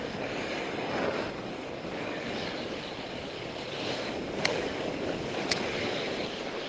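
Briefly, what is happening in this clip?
Wind rushing over a helmet-mounted action camera's microphone, mixed with the hiss of snow under the rider sliding downhill.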